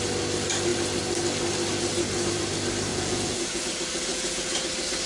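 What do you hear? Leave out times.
Sliced onions and garlic frying gently in olive oil in a stainless steel pan, a steady soft sizzle as they begin to brown. A steady hum and a few light clicks lie underneath.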